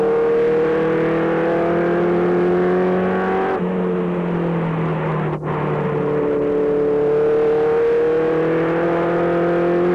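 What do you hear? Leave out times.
Race pickup's engine heard from inside the cab at racing speed.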